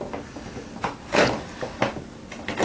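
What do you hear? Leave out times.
Plastic bottom cover of a 2011 Mac Mini being set onto the case and twisted into place: a few light clicks and knocks.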